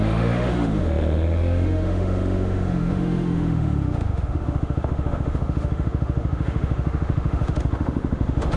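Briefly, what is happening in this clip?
Honda CBR125R single-cylinder four-stroke engine with an aftermarket Ixil Hyperlow exhaust, heard from the rider's seat.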